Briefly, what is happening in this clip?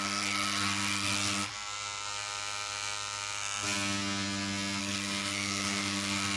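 A cartridge tattoo machine fitted with a small beveler needle cartridge runs at about 8 volts with a steady electric buzz as its tip works the leather. Its tone wavers.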